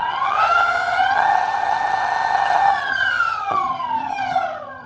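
Unloaded brushless DC (BLDC) motor spinning under throttle from its controller, making a loud electric whine. The pitch climbs in two steps, holds for about a second and a half, then glides smoothly down as the motor winds down.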